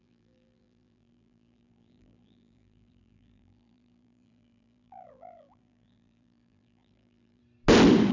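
A wild turkey gobbler gobbles once about four and a half seconds in, over faint songbird calls. Near the end a 20-gauge Remington shotgun fires one very loud shot that dies away over about a second.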